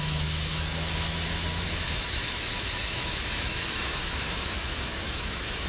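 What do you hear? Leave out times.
Freight train cars rolling past: a steady roar of steel wheels on rail.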